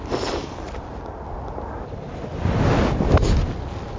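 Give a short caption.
Wind rumbling on the microphone.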